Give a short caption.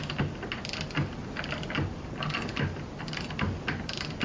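Socket ratchet wrench clicking in short, irregular runs, with light metallic clinks of the tool against the timing end of a Skoda 105 engine block.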